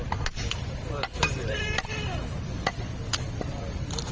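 Butcher's cleaver chopping beef brisket on a wooden log chopping block: about seven sharp, irregularly spaced chops.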